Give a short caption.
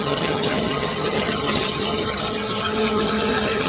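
MIG/MAG welding arc from an automatic pulley circular-seam welding machine, a steady hiss and crackle as the wire-fed torch welds the inner circular seam, with a steady hum underneath.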